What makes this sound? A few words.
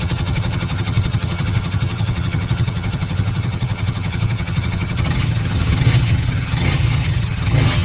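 motorcycle engine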